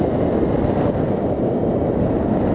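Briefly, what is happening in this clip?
Wind rushing over the microphone of a camera worn by a paraglider pilot in flight. It is a loud, steady rush of wind noise.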